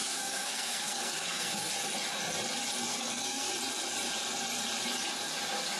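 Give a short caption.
Water running steadily from a tap into a sink.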